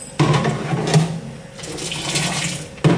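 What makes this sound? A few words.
water, cookware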